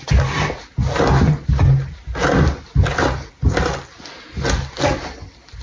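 Two-handled fleshing knife scraping flesh and fat off a beaver hide stretched over a wooden fleshing beam, in about ten short scraping strokes.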